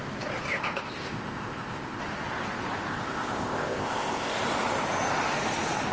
Mount Scopus, Jerusalem
Highway, birds, breeze.